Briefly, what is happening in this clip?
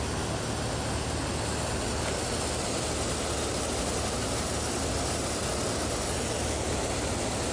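Pop-up lawn sprinkler spray heads running: a steady hiss of water spray that swells and eases a little.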